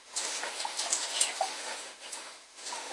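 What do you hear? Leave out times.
Tortoises biting and chewing raw vegetables such as tomato, celery and cucumber: faint, irregular wet crunching and squishing with small clicks.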